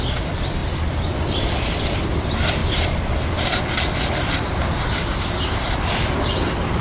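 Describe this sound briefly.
Dry pastel stick scratching and rubbing across sketchbook paper in short strokes, with short high chirp-like ticks in quick runs over a faint steady outdoor background.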